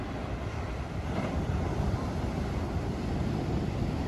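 Ocean surf breaking and washing in over rocks and a pebble beach, a steady rushing that swells a little about one and a half seconds in, with wind rumbling on the microphone.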